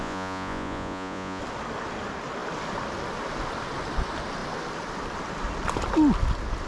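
South Platte River flowing steadily, running slightly high at around 420 cfs. Wind buffets the microphone near the end, with a brief sound falling in pitch just before it.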